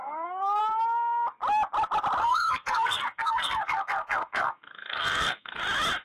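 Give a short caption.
Green pigeon (punai) call recording played as a hunting lure. It starts with one rising whistled note, runs into a quick string of warbling, wavering whistles, and ends with three harsh rasping notes.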